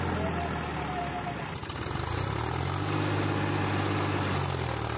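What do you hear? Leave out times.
Massey Ferguson 7250 DI tractor's diesel engine running hard while stuck in deep mud, its revs rising and dropping back again and again as the driver tries to drive it free.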